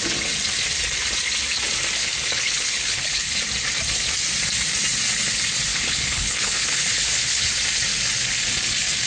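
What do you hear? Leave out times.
Beef steak, tortillas and green chiles sizzling in a frying pan on a portable gas camp stove, a steady frying hiss.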